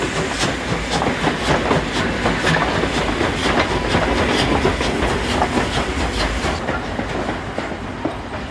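Henschel-built 1943 Class 52 2-10-0 steam locomotive running past, its wheels clattering over the rail joints in a steady rhythm with a low rumble. The sound fades about six and a half seconds in as the train moves away.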